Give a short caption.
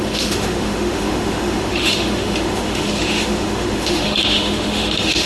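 Shell of a hard-boiled egg crackling as it is cracked and peeled away by fingers, in short, irregular dry crackles. A steady low hum runs underneath.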